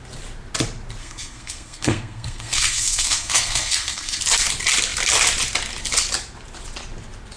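Foil wrapper of a Bowman football card pack being torn open and crumpled by hand: a couple of sharp clicks, then several seconds of dense crinkling that dies down about six and a half seconds in.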